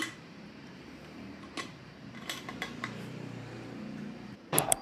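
Insulated steel water bottle being handled, with several light clinks and taps, then a louder double knock about four and a half seconds in as it is set down on the desk.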